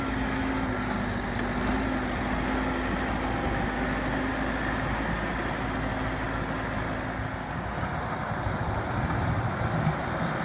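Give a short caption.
Caterpillar 416C backhoe loader's diesel engine running steadily under load as the front bucket pushes deep snow.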